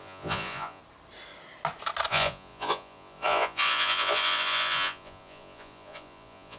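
A glass jam jar being handled: a few light knocks, then a sharp clack as it is set down on a kitchen scale, followed by just over a second of dense rapid clicking as its lid is twisted off.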